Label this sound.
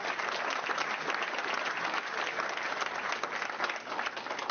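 applause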